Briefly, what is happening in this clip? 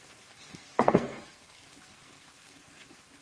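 Water trickling steadily, broken by a few sharp knocks or clanks.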